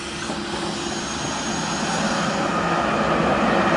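Electric locomotive approaching and passing close by, growing steadily louder. A thin high whine runs through the middle, and a steady hum comes in near the end as it draws level.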